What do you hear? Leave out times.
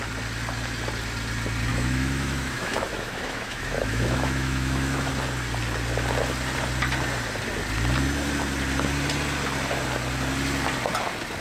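Jeep JK Wrangler Unlimited crawling over a rocky trail.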